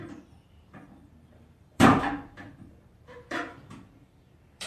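Sharp knocks and bumps against the wooden wall framing: the loudest comes about two seconds in, another follows a second and a half later, and a strong one lands near the end. Quieter rustling and tapping fill the gaps.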